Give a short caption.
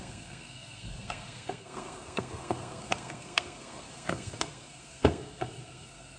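Ironing handling sounds.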